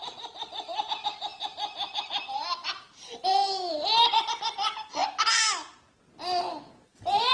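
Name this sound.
baby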